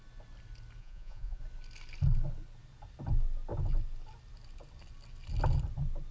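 Knocks and thumps on a fishing kayak, about six irregular low bumps, two of them with a brief splashy hiss, over a low steady rumble.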